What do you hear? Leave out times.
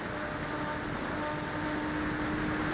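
Multiplex DogFighter RC plane's electric motor and propeller heard from an onboard camera, with heavy wind rush.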